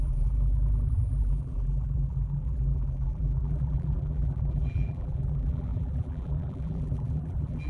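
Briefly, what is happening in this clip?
Alexander Dennis Enviro500 MMC double-decker bus heard from inside: the engine drones steadily at a standstill.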